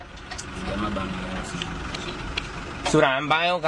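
Minibus engine and road rumble heard from inside the crowded cabin, swelling over the first second and then steady; a man's voice comes in about three seconds in.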